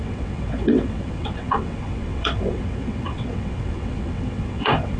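A few faint, scattered clicks, then sharper computer keyboard keystrokes near the end.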